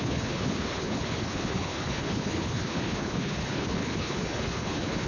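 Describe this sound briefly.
Hot air balloon's propane burner firing continuously: a loud, steady rushing noise.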